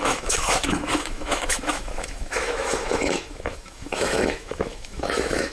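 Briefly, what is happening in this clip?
Biting and chewing a soft blue ice cream bar close to the microphone, with a dense run of small mouth clicks.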